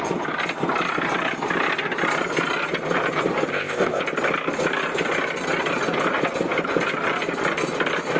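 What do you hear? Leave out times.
Cement mixer running steadily, its drum turning and churning a load of clothes in soapy water, with a dense, continuous clatter.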